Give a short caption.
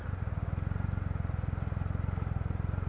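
Motorcycle engine idling at a stop.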